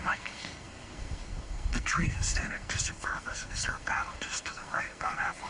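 Whispered speech: a man whispering in short phrases.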